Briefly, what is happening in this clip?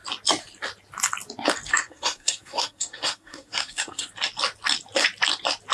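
Close-miked eating: a person biting and chewing, with rapid crunches from raw green vegetables and wet mouth sounds.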